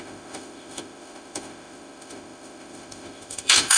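A few faint ticks of a screwdriver working a screw loose in a laser printer's sheet-metal frame. Near the end come several loud, sharp clacks of metal tool and parts being handled and set down on the bench.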